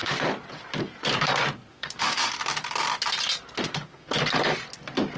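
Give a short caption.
Glass marbles fired one after another from a Cross Fight B-Daman toy shooter, clicking and clattering across the plastic-walled arena and knocking into plastic pucks. There are rapid, irregular clicks throughout, with a few louder clusters.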